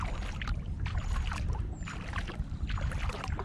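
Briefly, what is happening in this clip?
A kayak being paddled over calm water: a steady wash of water along the hull, broken by many small, irregular splashes and drips from the paddle strokes.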